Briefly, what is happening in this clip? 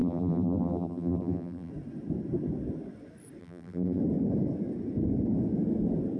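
Thunder.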